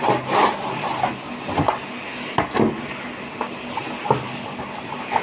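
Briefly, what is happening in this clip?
Cardboard shipping box being opened and handled by hand.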